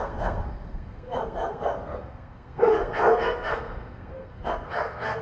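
A dog barking in several short runs of quick barks.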